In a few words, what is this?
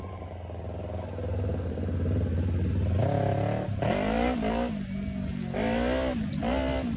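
motorcycle exhaust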